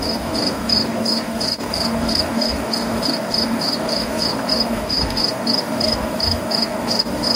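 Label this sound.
cricket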